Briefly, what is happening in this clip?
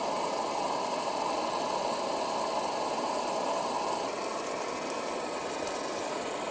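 Optimus Polaris camp stove's gas burner running steadily under a frying pan, with a steak sizzling in the pan.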